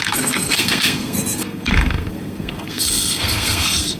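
Kitchen handling sounds: light clicks and rustles, then a single dull thunk about two seconds in as a ceramic bowl is set down on a wooden tray, followed by a soft hiss.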